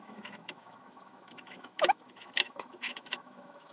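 A hex key clicking against small screws and metal parts as the extruder assembly is unscrewed and handled. The clicks are faint and irregular, a few of them sharper, with a brief squeak about two seconds in.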